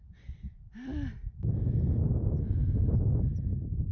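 A runner's hard breathing, a few breathy exhales with a short voiced sigh, out of breath on a steep fell climb. About one and a half seconds in comes a click, then wind buffeting the microphone as a loud, steady low rumble.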